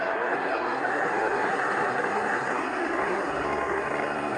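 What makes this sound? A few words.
RC bulldozer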